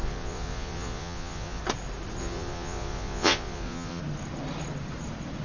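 Outdoor ambience: a faint high insect chirp pulsing about four times a second over a steady low rumble, with two sharp clicks about a second and a half apart.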